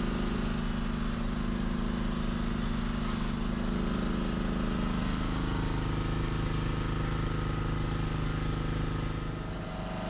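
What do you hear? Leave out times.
Small OHV four-stroke petrol engine of a LUKAS hydraulic rescue-tool power unit running steadily.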